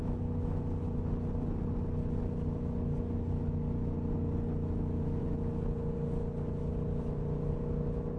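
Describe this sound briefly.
Yamaha YZF-R7's parallel-twin engine through a Toce full-system exhaust, running steadily under way.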